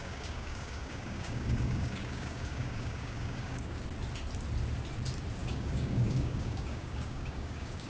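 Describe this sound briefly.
Heavy storm rain pouring steadily over a constant deep rumble.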